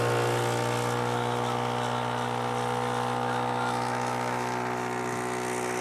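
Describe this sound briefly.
Tractor-powered silage chopper running under load as green fodder stalks are fed in and shredded.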